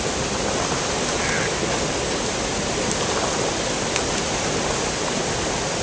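Steady rush of creek water running over rocks in a shallow riffle, an even noise without breaks.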